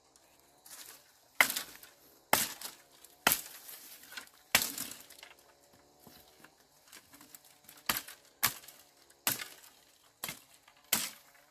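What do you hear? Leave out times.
Dry branches being chopped with a blade.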